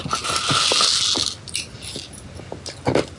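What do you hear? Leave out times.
A child crunching and chewing a mouthful of Nerds candy, with many short close crunches. A few brief rattles of the small candies in a plastic bowl come in between.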